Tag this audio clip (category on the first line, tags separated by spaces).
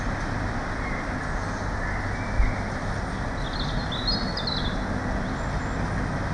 Soundscapes > Nature
sound-installation Dendrophone modified-soundscape field-recording soundscape natural-soundscape phenological-recording nature alice-holt-forest weather-data